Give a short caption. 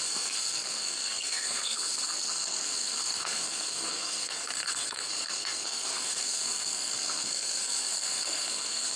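Steady high-pitched insect chorus of crickets or cicadas in dry forest.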